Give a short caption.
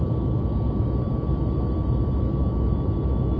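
Cabin noise of a Boeing 737 MAX 8 in flight, heard from a window seat near the engine: the CFM LEAP-1B turbofans run with a steady deep rumble and a thin, steady high whine.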